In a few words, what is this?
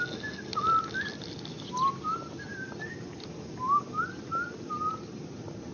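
whistling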